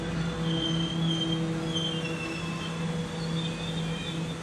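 Rocky Mountaineer bilevel dome passenger coaches rolling past, with a steady low hum and short high-pitched wheel squeals that come and go.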